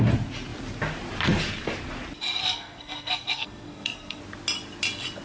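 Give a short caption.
Kitchen crockery and utensils being handled.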